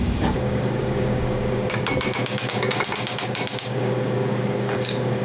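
Ratchet wrench clicking rapidly, about ten clicks a second for two seconds, as nuts on the suspension are run down, with one more click near the end; a steady hum underneath.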